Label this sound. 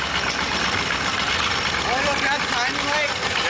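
car engine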